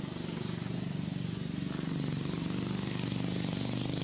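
A small engine running steadily at an even pitch.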